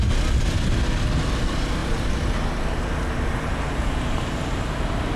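Steady low rumble of outdoor background noise with no clear engine note, louder for about a second near the start.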